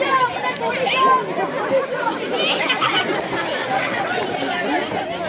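Several voices talking over one another in a steady chatter, with no single clear speaker.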